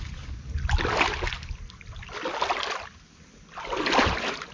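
Rustling and swishing of leaves and undergrowth in three separate bursts, as of someone pushing through or handling forest vegetation.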